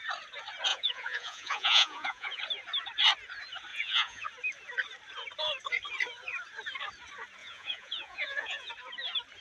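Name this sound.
chicken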